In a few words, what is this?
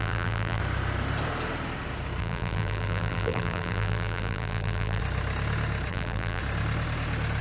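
forklift engine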